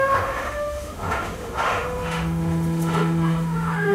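Improvising orchestra of acoustic instruments playing quietly: wavering, gliding pitches slide down at first, then several long held tones enter from about one and a half seconds in, with a few scattered scraping strokes.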